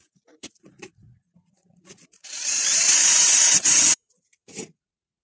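Cordless drill running for just under two seconds, boring through a DVD disc laid on a plastic container. It is preceded by a few faint clicks and scrapes.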